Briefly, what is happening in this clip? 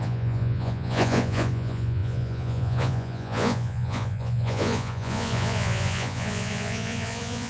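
FT009 radio-controlled speedboat's electric motor whining in short bursts of throttle.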